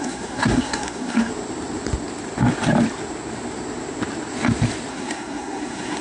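Footsteps in rubber boots crunching through dry bamboo leaf litter on a slope, with the plastic bucket of bamboo shoots bumping as it is carried. There are a handful of separate thuds and rustles, the sharpest about a second in, over a faint steady high insect tone.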